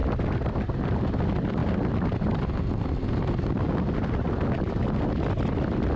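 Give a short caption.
Wind rushing over the microphone on a 2019 Can-Am Ryker Rally three-wheeler cruising at highway speed, its Rotax 900 three-cylinder engine and road noise running underneath. Steady, with no changes.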